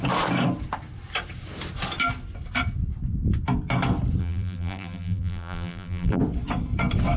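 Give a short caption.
Large pipe wrench turning a 3-inch stainless steel 90-degree elbow onto threaded pipe: irregular scraping, rubbing and metal clunks as the wrench bites, slips and is reset, over a steady low rumble.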